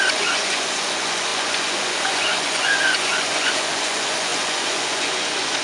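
Steady outdoor hiss of open air on a grey day, with a bird chirping a few short notes right at the start and again two to four seconds in.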